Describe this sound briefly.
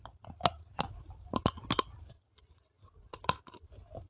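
Small pieces of baked clay (tiny clay-pot items such as a saucer, mini pot and diya) being bitten and chewed close to a clip-on microphone. Sharp cracking bites and gritty crunches come in a continuous series.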